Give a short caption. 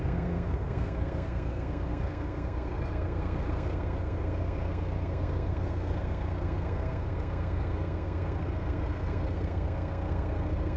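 A vehicle engine running steadily at an even speed, a low constant drone with no revving.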